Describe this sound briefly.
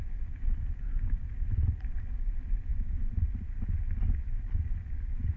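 A bicycle rolling downhill over a rough unpaved road, with a heavy low rumble of wind buffeting the microphone and frequent small knocks and jolts from the bumps.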